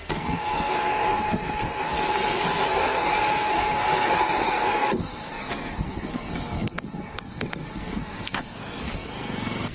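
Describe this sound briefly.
Water gushing from an irrigation pump's outlet pipe into a concrete channel.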